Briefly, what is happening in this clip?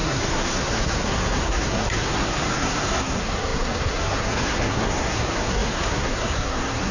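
A set of ocean swell surging and breaking against a rock ledge, a loud, steady wash of surf.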